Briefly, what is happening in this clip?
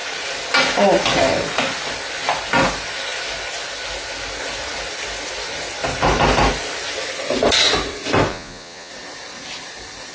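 A wooden spoon stirring pasta in a non-stick frying pan, with scrapes and knocks of the spoon against the pan in several short spells and a faint sizzle from the pan underneath.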